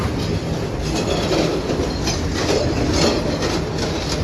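Inside a moving 71-605 (KTM-5M3) tram: the steady rumble of the car running on the rails, with repeated clacks and rattles from the wheels and body.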